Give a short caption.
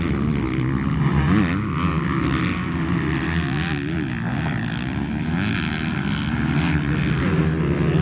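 Several motocross dirt bikes racing on the track, their engines revving hard, pitch repeatedly rising and falling as the riders work the throttle through corners and jumps.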